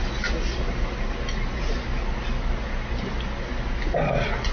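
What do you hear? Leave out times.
A metal spoon clinks and scrapes against stainless steel bowls as rice is scooped out of a rice bowl and tipped into a soup bowl, in scattered sharp clinks.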